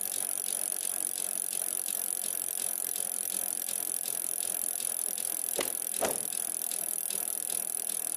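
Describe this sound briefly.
Silence.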